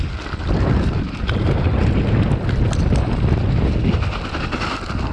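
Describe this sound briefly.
Mountain bike descending a rocky dirt trail at speed: wind buffeting the bike-mounted camera's microphone over a steady low rumble of tyres on stony ground, with the bike rattling and knocking over bumps.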